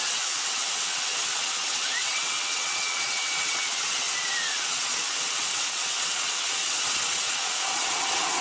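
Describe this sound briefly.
Steady airflow hiss on an Embraer 190 flight deck in flight, with faint whistling tones drifting in pitch.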